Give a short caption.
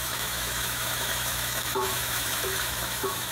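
Chicken pieces sizzling steadily in a hot sauté pan, with a few short knocks of a wooden spatula against the pan and bowl as the chicken is scooped out.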